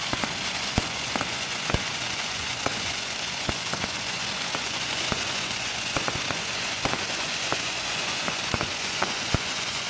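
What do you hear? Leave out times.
Many long strings of red firecrackers going off together: a dense, continuous crackling rattle of countless small bangs.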